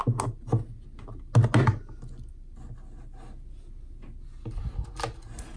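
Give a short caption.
Small hard plastic toy pieces being handled: scattered sharp clicks and taps.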